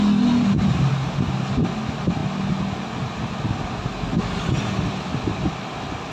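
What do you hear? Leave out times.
Irregular rustling and soft bumps close to the microphone.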